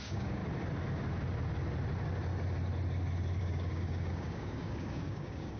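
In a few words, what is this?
diesel locomotive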